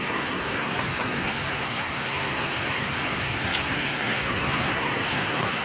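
Steady rush of flowing water, with two faint clicks about a second in and just before four seconds.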